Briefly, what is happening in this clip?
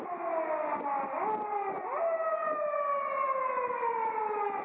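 Japanese police patrol car siren wailing on an emergency run. Its pitch falls slowly.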